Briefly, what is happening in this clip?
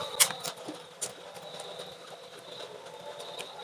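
Close-miked eating sounds: chewing and sharp wet mouth clicks and smacks as rice and fish are eaten by hand, scattered irregularly.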